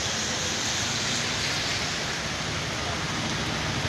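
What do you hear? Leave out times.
Steady heavy rain and wind noise, with vehicle engines running and passing slowly on the wet road.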